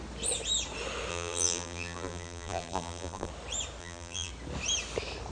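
A small bird chirping faintly: several short, high notes that rise and fall, some in quick pairs, with a few light clicks between.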